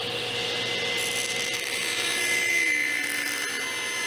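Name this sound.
power tool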